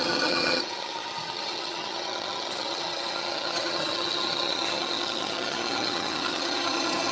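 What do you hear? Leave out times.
Simulated V8 engine sound from the sound unit of a Tamiya 1/14 Knight Hauler RC truck, rising in pitch as the truck accelerates.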